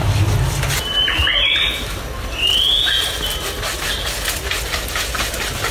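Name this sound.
bird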